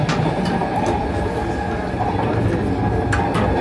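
Steady low rumble of a Class 387 electric train running, heard from inside, with a sharp click about a third of a second in and a couple more near the end from the toilet door's handle and lock.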